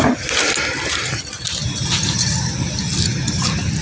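Bangles clinking and jangling on a woman's wrists as her hands clean small fish, with a few sharp clicks in the first couple of seconds over a low steady rumble.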